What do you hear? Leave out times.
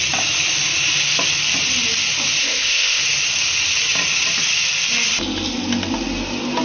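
Shredded cabbage, carrot and spring onion sizzling in a hot frying pan as a spatula stirs them, with light clicks of the spatula on the pan.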